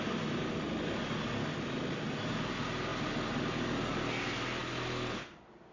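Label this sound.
reciprocating saw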